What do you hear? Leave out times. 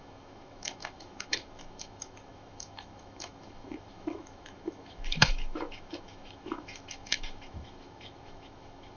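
Guinea pig crunching and chewing green bell pepper: a scattered series of short, crisp crunches.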